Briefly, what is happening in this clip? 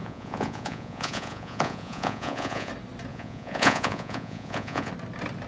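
Scattered light clicks and knocks of handling.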